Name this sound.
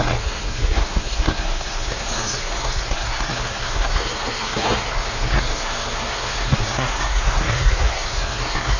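footsteps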